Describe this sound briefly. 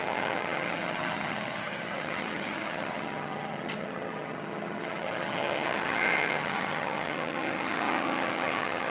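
A steady mechanical drone, an engine or motor running at an even pitch throughout.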